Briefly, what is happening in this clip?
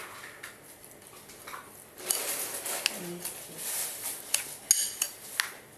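Spoon stirring a thick peanut sauce in a ceramic bowl, scraping and clinking against the bowl in short bouts.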